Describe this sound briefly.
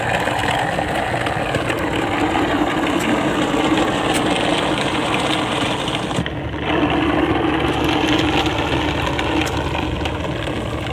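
Small battery-powered DC motor of a homemade cardboard toy truck whirring steadily as it drives over concrete, its wheels and gearing rattling along.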